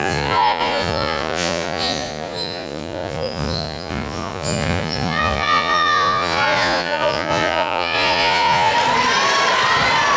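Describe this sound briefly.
A basketball bouncing on a hardwood gym floor as it is dribbled, with voices calling out throughout, echoing in a large gym.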